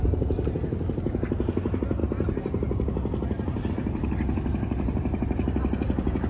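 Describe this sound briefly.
A small engine running steadily with a fast, even chug that holds at a constant level throughout.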